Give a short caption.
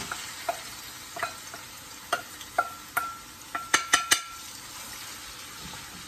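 Raw chicken pieces dropping into hot oil in a wok and sizzling.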